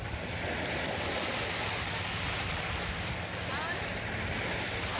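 Small waves washing up and draining back on a sandy beach, a steady surf wash with wind buffeting the microphone as a low rumble.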